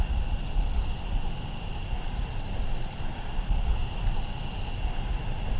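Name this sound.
cricket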